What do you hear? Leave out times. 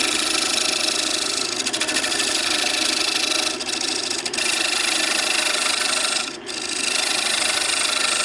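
Hand-held lathe tool cutting the face of a spinning walnut plate blank on a wood lathe: a loud, continuous rough scraping over the low hum of the lathe motor. It breaks off briefly several times as the tool comes off the wood.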